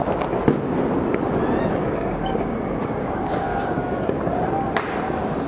Berlin: Vermessungspunkt Maybachufer / Bürknerstraße - Klangvermessung Kreuzkölln ::: 01.01.2013 ::: 00:07